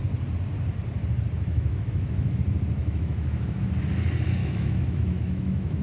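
Low, steady droning rumble of a distant, unseen C-130 Hercules four-engined turboprop. A brief hissing swell rises about four seconds in.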